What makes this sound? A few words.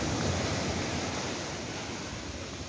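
ocean waves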